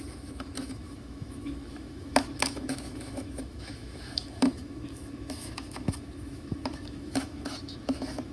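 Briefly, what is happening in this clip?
Handling noise: scattered light clicks, taps and scrapes as small plastic toy figures on a tabletop and the recording phone are moved about, over a steady low hum.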